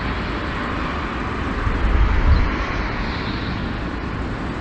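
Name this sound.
jet engine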